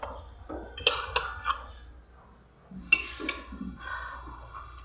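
Metal fork clinking and scraping on a ceramic plate as food is picked up, with a few sharp clicks a little after a second in, then brief eating sounds.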